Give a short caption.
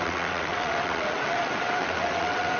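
Heavy rain falling steadily, a dense even hiss.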